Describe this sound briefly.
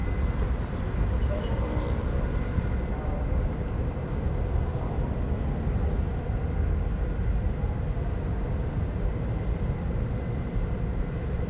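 Steady low rumble of a large warehouse store's background noise.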